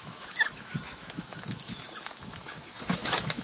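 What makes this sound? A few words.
birds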